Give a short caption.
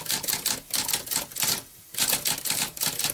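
Typewriter keys struck in quick succession.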